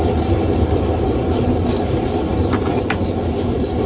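A steady low background rumble, with a few faint light clicks of small paper strips being handled and snipped with small scissors.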